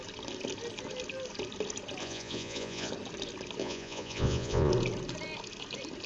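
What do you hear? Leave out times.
Steady running, trickling water flowing into a small garden fish pond.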